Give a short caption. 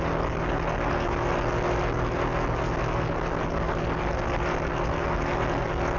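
Motorcycle engine holding a steady cruise under heavy wind and road rush, heard from the rider's position on the moving bike.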